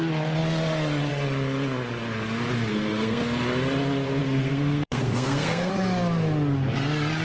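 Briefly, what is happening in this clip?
Engines of old cars in a wreck race, revved up and down over and over as they race, with some tyre squeal.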